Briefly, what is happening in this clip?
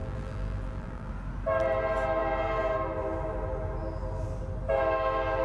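CSX diesel locomotive's air horn sounding long blasts for a grade crossing, each a chord of several tones.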